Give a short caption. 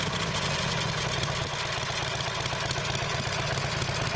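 2007 Harley-Davidson Sportster's V-twin engine heard at its stock chrome mufflers, idling with several throttle blips that rise and fall in pitch.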